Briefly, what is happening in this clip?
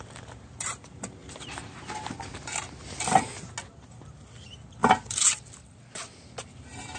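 Mason's trowel scraping mortar and clinking against concrete blocks as blocks are laid, in quick, irregular strikes and scrapes.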